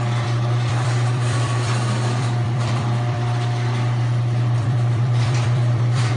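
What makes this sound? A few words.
hum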